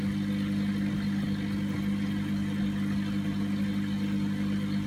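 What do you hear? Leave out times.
Steady electric hum of aquarium pump equipment running.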